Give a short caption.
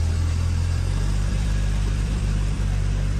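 Engine of a lifted rock-crawling 4x4 running loud and low as the vehicle crawls over the rock just above.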